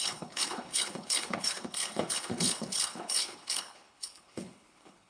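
Hand ratchet wrench clicking in a steady run, about three to four clicks a second, as it backs off a nut on top of the upper ball joint. The clicking stops a little before four seconds in, with two lone clicks after.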